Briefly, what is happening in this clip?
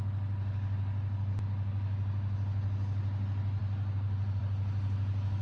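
Diesel locomotive engine running with a steady low drone, growing slightly louder as the locomotive approaches at slow speed.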